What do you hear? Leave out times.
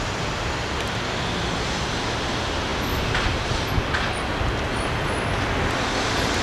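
Steady city traffic noise, an even rush of passing road vehicles.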